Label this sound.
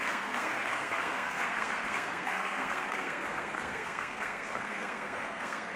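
audience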